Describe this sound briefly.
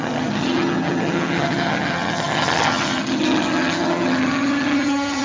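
Historic sports-prototype racing cars running hard on a circuit, several engines heard together. Their pitch climbs and drops in steps as the cars change gear and lift for corners.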